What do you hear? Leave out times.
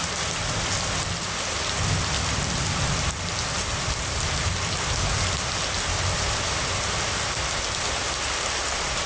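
Steady rain falling on a wet street, an even hiss throughout.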